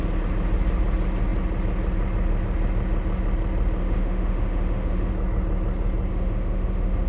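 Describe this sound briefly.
Cabin sound of a 2008 NovaBus LFS city bus with a Cummins ISL diesel and ZF six-speed automatic: a steady low engine drone.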